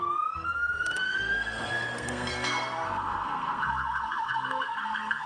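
Police car siren: a slow rising wail, then about halfway through it switches to a fast yelp, roughly six up-and-down sweeps a second, and near the end it jumps back to a steady high tone.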